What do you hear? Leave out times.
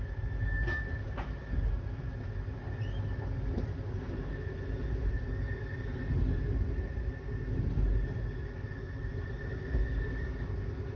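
Passenger train carriage running on the rails, heard from inside.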